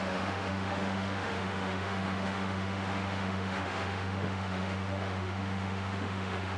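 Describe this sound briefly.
A small motorboat's engine running with a steady low hum as the boat moves along, under a continuous hiss of water and wind.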